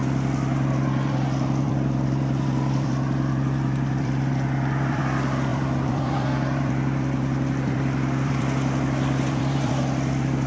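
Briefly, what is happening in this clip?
A ship's diesel engine droning steadily at one fixed pitch.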